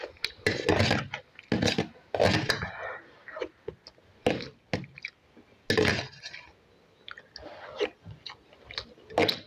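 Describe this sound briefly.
A person eating close to the microphone: irregular crunching and chewing of fried rice and raw onion.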